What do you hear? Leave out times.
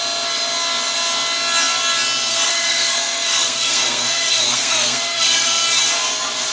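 Table saw ripping a panel of particleboard-core maple plywood.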